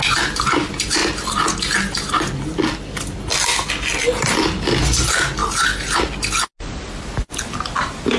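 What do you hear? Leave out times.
Ice being bitten and crunched between the teeth, many quick crunches in a row.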